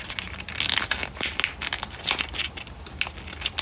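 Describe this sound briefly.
Sheet of kami origami paper crinkling and crackling in the fingers as a flap is folded down and pushed into a pocket, in soft, irregular crackles.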